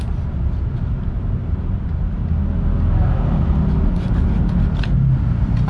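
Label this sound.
packaging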